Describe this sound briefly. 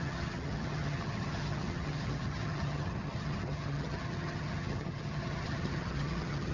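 Steady loud wind and road noise inside a car's cabin at high highway speed.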